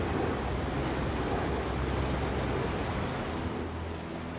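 Whitewater rushing over a river block ramp, a steady noisy rush of water.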